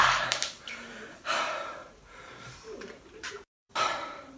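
A man breathing hard, catching his breath after an exercise set: a loud exhale at the start, then further heavy breaths about every two seconds. The audio drops out for a moment near the end.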